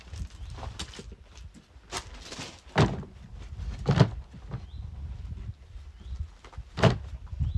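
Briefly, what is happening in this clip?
Axe or maul blows splitting firewood logs.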